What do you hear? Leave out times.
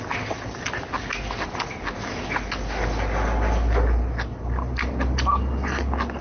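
Close-up eating sounds: chewing and biting, with many short sharp clicks as a metal spoon scrapes and taps in a takeaway lunch box.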